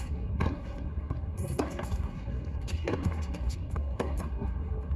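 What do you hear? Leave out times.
Tennis rally.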